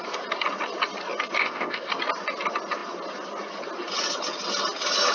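Computer keyboard keys clicking in an uneven run of keystrokes as a password is typed, easing off about two and a half seconds in. Near the end come two short stretches of a rushing, hiss-like noise.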